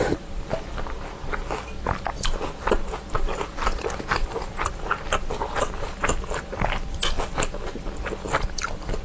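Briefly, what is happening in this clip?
Close-miked eating sounds.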